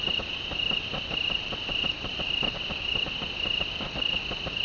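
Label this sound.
cricket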